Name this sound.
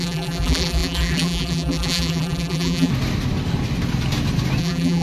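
Allen key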